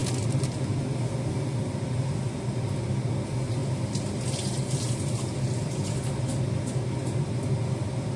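A steady low hum runs throughout, with a few faint light rustles and ticks about four to five seconds in as rocket leaves are dropped into a salad bowl.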